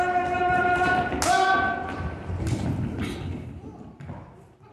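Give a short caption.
A group of children shouting and squealing together, with feet thudding on a wooden floor as they scramble up and move about.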